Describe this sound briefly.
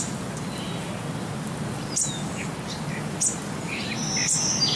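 Birds chirping.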